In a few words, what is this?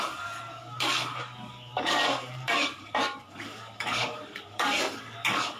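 ladle and wok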